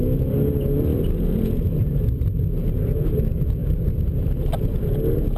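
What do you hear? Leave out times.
2009 VW GTI's turbocharged four-cylinder engine revving up and falling back as the car is driven hard through an autocross course, heard from inside the cabin over a heavy low rumble of road and tyre noise, with a few short knocks.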